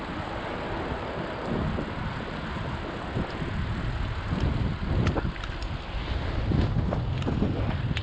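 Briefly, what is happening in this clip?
Bicycle riding along a paved trail: steady wind rush and tyre rumble on the riding camera's microphone, with scattered light clicks.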